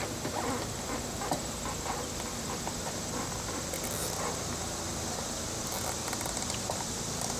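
Small scattered clicks and rustles of hands handling wiring and threading a plastic zip tie in a vehicle's engine bay, with a steady high-pitched insect chorus behind.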